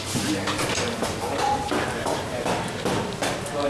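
Footsteps on a hard indoor floor at walking pace, with indistinct voices.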